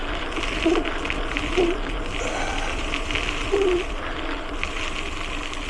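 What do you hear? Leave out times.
Wind rushing over a small action camera's microphone while a mountain bike is ridden, with steady tyre rumble and scattered knocks and rattles from the bike over the ground.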